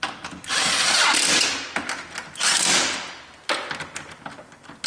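Cordless impact driver running mirror bolts down in a few short bursts, with sharp clicks of the tool near the end.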